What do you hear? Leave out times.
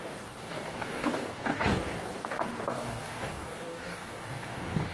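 Mountain bike rolling along a dirt track, a steady rush of tyre and air noise.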